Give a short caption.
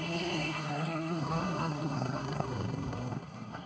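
Motorcycle engine running steadily while riding along.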